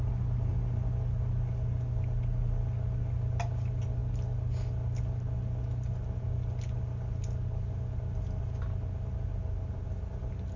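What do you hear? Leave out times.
A steady low hum runs throughout.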